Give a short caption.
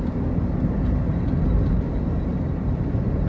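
Car driving on a paved road, heard from inside the cabin: a steady low rumble of engine and tyres.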